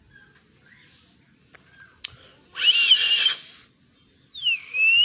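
A young parakeet gives one harsh, wavering call about two and a half seconds in. Near the end comes a clear whistle that slides down and back up in pitch.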